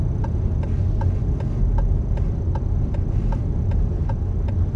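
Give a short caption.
Car's turn-signal indicator ticking steadily inside the cabin, signalling a left turn, over the low hum of the engine and tyres.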